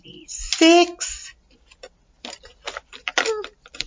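Wooden craft sticks clicking lightly against each other as they are handled and counted out, a scatter of small clicks through the second half.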